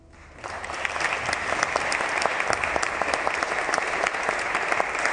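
Audience applause breaking out about half a second in and going on as a dense, steady clapping.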